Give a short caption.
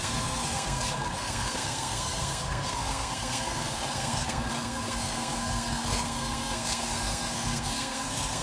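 Laser cutting machine at work, a steady hiss and machine hum with a few faint steady whining tones as the head traces the cuts.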